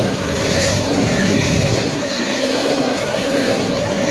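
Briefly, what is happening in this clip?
Double-stack container freight train rolling past close by, its wheels running loud over the rails with a steady ringing tone.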